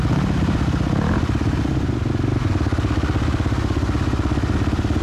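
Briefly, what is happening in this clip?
KTM 350 XC-F single-cylinder four-stroke dirt bike engine, on the bike the camera rides with, revving up and down as it is ridden slowly over rough single-track, its pitch rising and falling with each blip of the throttle.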